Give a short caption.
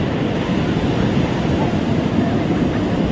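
Steady rush of sea surf breaking on a beach, with faint voices of people in the distance.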